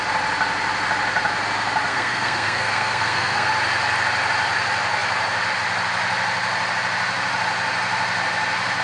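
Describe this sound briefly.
Yamaha V-Star Classic's air-cooled V-twin engine idling steadily.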